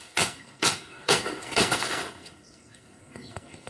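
Hammer driving nails into a wooden frame: about five sharp blows, roughly two a second, that stop a little past halfway, followed by a few faint small knocks.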